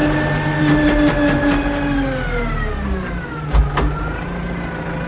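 Kubota M105S tractor's four-cylinder diesel running, heard from inside the cab, its pitch dropping as the revs come down about halfway through. Light ticks and rattles throughout, and one sharp knock about three and a half seconds in.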